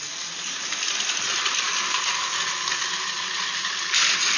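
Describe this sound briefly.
Battery-powered Plarail toy Shinkansen trains running on plastic track: a steady, high rattling clatter of small motors, gears and plastic wheels. It swells and fades as the trains come near and move away, with a few sharp clicks.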